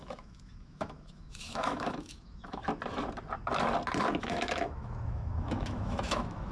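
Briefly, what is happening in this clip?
Hand saw cutting through 1-inch PVC pipe.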